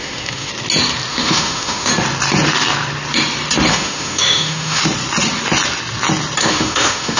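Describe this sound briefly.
A metal utensil stirring and scraping leftover rice porridge and salmon in a stainless steel saucepan on a gas burner, with irregular clinks against the pan over a low sizzle.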